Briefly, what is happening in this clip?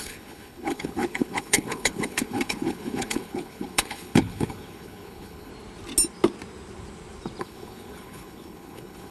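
Honeybees buzzing steadily around an open hive, with sharp clicks and scrapes of a metal hive tool against the wooden frames.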